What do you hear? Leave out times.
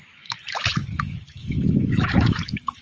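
Footsteps squelching and splashing through soft tidal mud and shallow water, several irregular wet steps.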